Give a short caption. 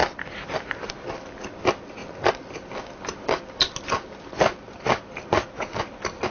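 Close-miked chewing of crunchy deep-fried battered food.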